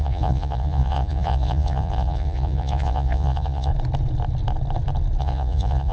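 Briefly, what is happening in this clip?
Wind buffeting a camera microphone on a moving mountain bike, with a steady rattle of quick clicks and knocks from the bike running over rough ground.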